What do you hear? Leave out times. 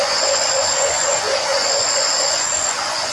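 A bird calls: a run of high whistled notes that falls in pitch and speeds up.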